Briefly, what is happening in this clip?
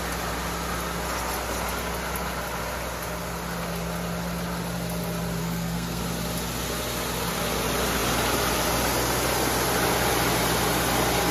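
Tamco S7000 tracked combine harvester running steadily with its engine and machinery going as it harvests corn.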